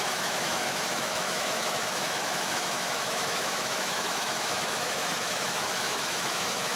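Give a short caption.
Steady rush of water and mud churned by a Kobashi rotary harrow puddling a flooded rice paddy, over the even hum of the half-track tractor's engine pulling it.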